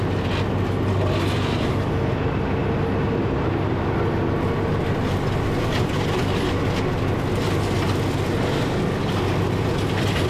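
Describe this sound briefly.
John Deere 4066M compact tractor's diesel engine running under steady load, driving a PTO-powered Fieldmaster GM180BB mulching mower through gorse.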